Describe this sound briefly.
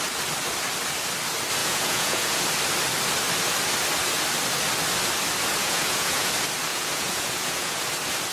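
Waterfall pouring into a rock pool.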